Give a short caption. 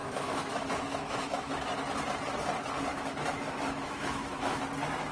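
An engine running steadily.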